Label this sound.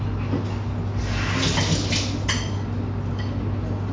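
water tap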